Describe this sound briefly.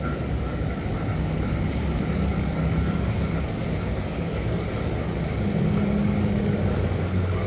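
Istobal M12+ rollover car wash in its fresh-water brush wash: CarLite wash brushes spinning against the car under water, over the steady hum of the gantry motors.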